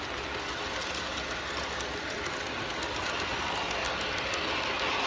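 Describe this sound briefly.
G scale model train rolling along outdoor garden track, heard close up from on board: a steady rolling rattle of wheels on rail with faint rapid ticking.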